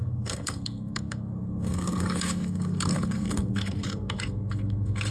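A metal spoon spreading ricotta mixture over uncooked penne in a slow cooker: an irregular run of light clicks and scrapes as it knocks against the dry pasta and the crock. A steady low hum runs underneath.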